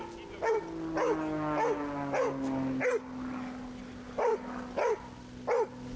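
Vizsla barking in a steady series, about one bark every 0.6 seconds, with a short pause about halfway through. This is a rescue dog's bark indication at a found person.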